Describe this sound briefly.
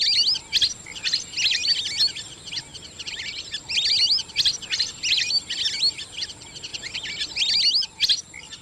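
A flock of lesser whistling ducks calling.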